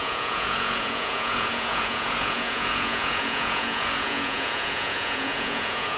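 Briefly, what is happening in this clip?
Barrel-grip jigsaw cutting through a wooden window stool along a scribed line.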